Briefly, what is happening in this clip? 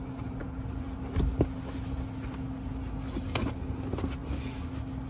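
A rubber console mat being handled and slid into a car's centre-console tray: a few soft knocks and scrapes.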